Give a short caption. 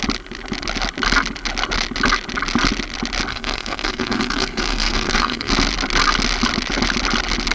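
Steady rustling and pattering with a few sharp clicks and knocks, typical of handling noise from a small camera carried by a person outdoors, over a low steady hum.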